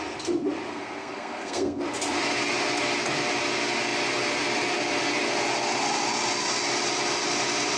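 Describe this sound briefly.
Turret lathe running steadily with a hum that holds several fixed tones while a twist drill bores into a spinning brass nipple blank.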